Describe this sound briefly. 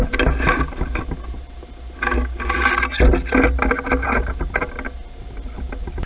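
Handling noise on an action camera mounted on an airsoft rifle.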